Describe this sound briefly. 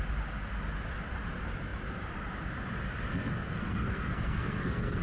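Street traffic noise beside a multi-lane road.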